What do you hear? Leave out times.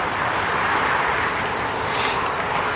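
A motor vehicle's running noise, fading steadily as it moves away.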